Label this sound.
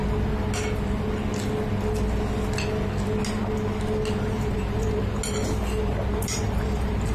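spoon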